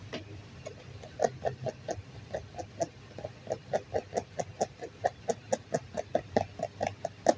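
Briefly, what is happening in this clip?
A plastic spatula stirring a thick, wet batter in a bowl.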